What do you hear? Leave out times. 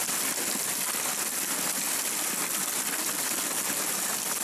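Water gushing steadily from an open bamboo pipe and splashing onto the rocks of a small stream, over the rush of the stream itself.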